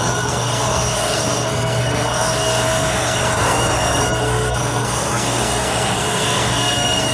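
Table saw ripping a long wooden strip plank at a slight bevel, the blade cutting steadily, with a shop vacuum and a phase converter running.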